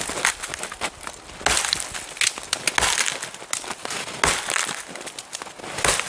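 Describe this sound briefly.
An axe chopping into the base of a dead standing tree.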